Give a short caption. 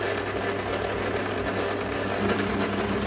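Metal lathe turning a steel leadscrew bar with a carbide tool: a steady motor hum under the even rubbing noise of the cut.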